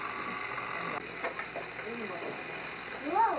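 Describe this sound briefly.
Wordless child vocal sounds over a steady hiss.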